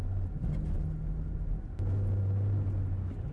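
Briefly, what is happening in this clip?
Chevrolet Camaro's V6 engine and road rumble heard from inside the cabin while driving: a loud, low drone whose pitch steps up and down a few times.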